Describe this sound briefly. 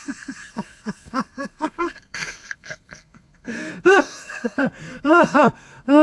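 A person laughing hard in quick runs of short 'ha' bursts, ending in one long falling cry.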